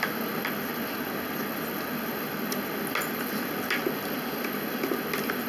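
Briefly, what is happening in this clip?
Eating at a table: scattered sharp clicks and taps of a fork against a plastic takeout tray, with small handling noises of food and wrapping, over a steady background hiss.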